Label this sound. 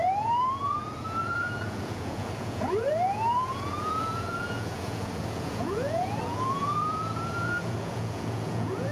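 boat siren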